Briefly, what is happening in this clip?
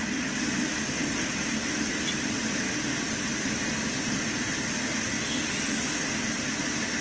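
A steady mechanical drone of machinery running, unchanging throughout, with a strong low hum.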